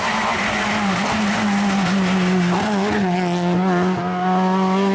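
Rear-wheel-drive rally car engine held at a steady high pitch that dips briefly about two and three seconds in, with tyre noise as the car slides.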